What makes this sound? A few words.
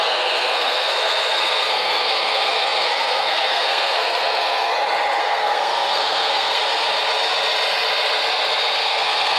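model train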